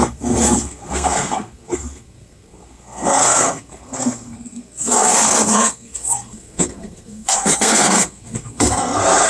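Rubbing and rustling handling noise, several soft swells with a few light clicks, as a homemade softbox is moved and adjusted on its light stand.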